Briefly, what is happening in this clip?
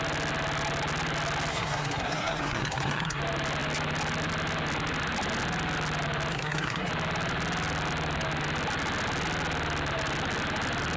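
Off-road vehicle engine running steadily at low speed, loud and distorted on the microphone.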